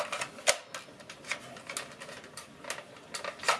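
Hard plastic parts of a Nerf Retaliator Elite blaster clicking and rattling as they are handled and its detachable shoulder stock is fitted and pulled off. The clicks are irregular, the loudest about two-thirds of a second in.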